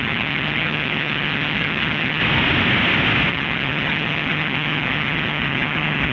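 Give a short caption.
Steady, loud rush of the flooded Ravi River's fast, turbulent water.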